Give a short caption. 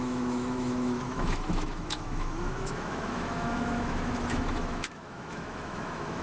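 Volvo BM L70 wheel loader's six-cylinder Cummins diesel, heard from inside the cab, revving up and falling back again and again as the loader works. There are a few sharp knocks and rattles.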